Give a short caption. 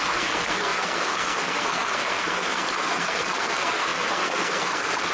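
Shallow stream of water running over pebbles and rocks: a steady, even babble of flowing water.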